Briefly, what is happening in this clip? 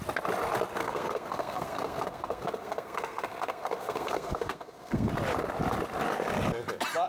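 Skateboard wheels rolling over stone paving slabs, with many sharp clicks and knocks from the wheels and board, as the board is ridden up onto a stone wall.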